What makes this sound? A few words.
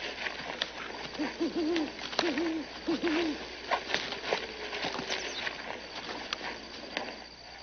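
owl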